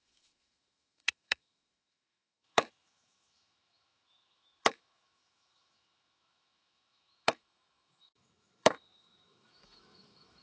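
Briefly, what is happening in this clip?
Mallet strikes on a leather pricking iron, punching stitching holes through leather into a wooden board.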